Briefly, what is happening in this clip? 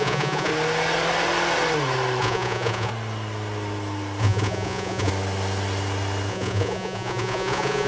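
Rear-wheel-drive coupe doing a burnout, its engine held at high revs over the rushing noise of the spinning rear tyres.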